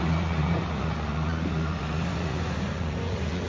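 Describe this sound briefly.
Bobcat T190 compact track loader's diesel engine running steadily as the machine drives on its rubber tracks.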